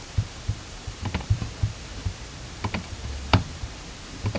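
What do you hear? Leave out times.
Computer keyboard keystrokes and mouse clicks, scattered and irregular, fairly faint.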